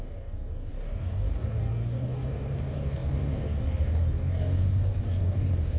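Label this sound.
bus engine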